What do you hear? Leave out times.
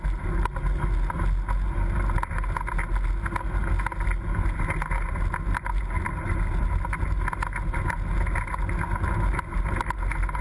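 ATV engine running steadily while riding a dirt trail, with crackling noise on the microphone.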